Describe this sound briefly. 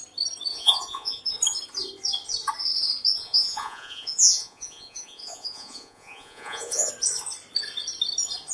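Domestic canaries chirping and singing in bursts of quick high trills and calls, separated by short pauses, with a few sharp ticks among them. A faint steady low hum runs underneath.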